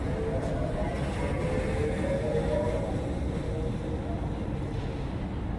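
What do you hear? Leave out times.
Street traffic: a city bus passes.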